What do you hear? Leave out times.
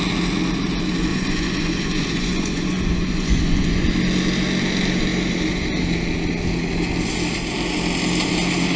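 Tractor engine and its side-arm flail hedge cutter running steadily while trimming a hedge, a constant low drone heard from down the lane.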